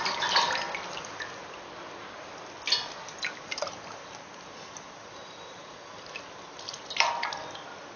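Water splashing and dripping as goat intestines are squeezed and lifted out of a steel bowl of rinse water, in a few short bursts: at the start, around two and a half seconds in, and again about seven seconds in.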